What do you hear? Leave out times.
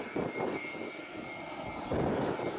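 Air Tractor AT-802's PT6A turboprop engine running at low power while the plane taxis.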